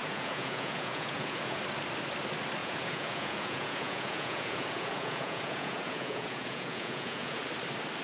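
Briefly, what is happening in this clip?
Small waterfall pouring over rock ledges into a shallow rocky pool: a steady rush of falling water, running strong after heavy rain.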